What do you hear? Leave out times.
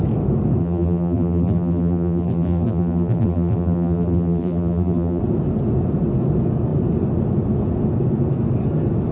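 Steady cabin noise of a jet airliner in cruise flight: an even, low-pitched rush of engine and airflow noise that does not change.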